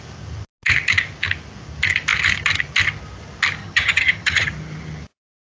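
Typing on a computer keyboard: irregular key clicks, some single and some in quick flurries, as a word is typed in.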